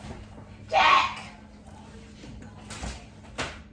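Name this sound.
humming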